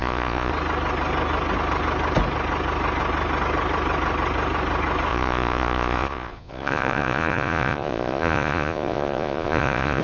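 Tractor engine running steadily as the tractor drives off. The sound dips briefly about six and a half seconds in, then carries on with three short higher-pitched stretches over it.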